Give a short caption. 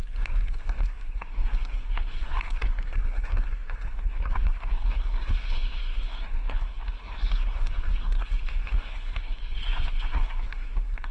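Downhill mountain bike at speed on a dirt trail: tyres rolling over packed dirt and dry fallen leaves, with frequent sharp knocks and clatters from the bike over bumps, and heavy wind rumbling on the action camera's microphone.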